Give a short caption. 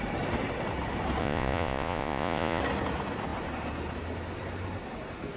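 A door bangs shut.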